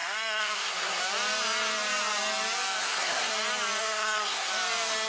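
Two-stroke chainsaw in the 0–140 cc class revving up and cutting through a log at full throttle. Its engine pitch sags under load a few times and then picks up again.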